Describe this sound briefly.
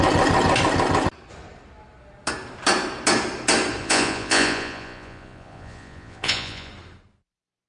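Royal Enfield Classic 350's single-cylinder UCE engine running at idle with its valve train exposed, a steady thumping beat with a metallic tappet rattle over it, which most commonly comes from poor oil flow or a valve-train fault.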